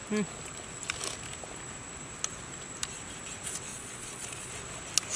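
Light clicks and rustling of palm leaves as pieces of raw salmon are handled and laid out on them, with a louder brief rustle near the end.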